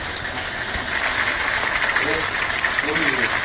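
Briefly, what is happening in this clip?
Sliced potatoes frying in hot oil in a pan: a steady, dense sizzle and crackle.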